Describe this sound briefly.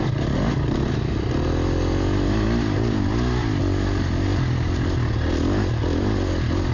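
Off-road dirt bike engine heard close up from the riding bike, running continuously while the throttle opens and closes, its pitch rising and falling several times over rough trail.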